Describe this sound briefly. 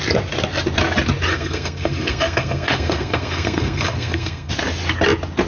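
A cardboard shipping box and its packing being opened and handled by hand: scattered taps, knocks and scrapes.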